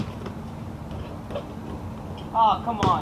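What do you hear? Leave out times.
A basketball bouncing on pavement: a handful of separate sharp thuds at uneven intervals.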